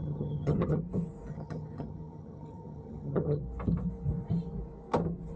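A stationary off-road car with a steady low engine hum, and a handful of sharp, irregular knocks and clunks over it.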